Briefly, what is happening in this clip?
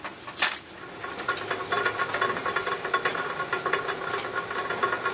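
Sharp metal clanks as steel wires are worked on a hand-operated bending jig.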